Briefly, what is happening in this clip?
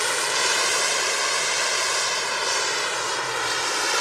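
Small gas turbine of an RC sport jet in flight: a steady rushing whoosh that slowly grows louder, with a wavering, phasing sweep as the jet moves about in the air.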